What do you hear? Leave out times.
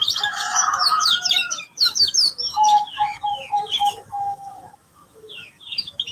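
Domestic canary singing in phrases of rapid high trills and lower, fast repeated rolling notes, broken by short pauses.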